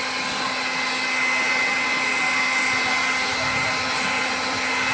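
Hot-air heat gun running steadily, its fan blowing with an even hum and a faint high whine, used to warm the plastic bumper so the dents can be worked out.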